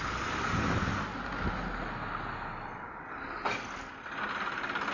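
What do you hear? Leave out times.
Massey Ferguson tractor diesel engine running steadily, with rapid even firing pulses.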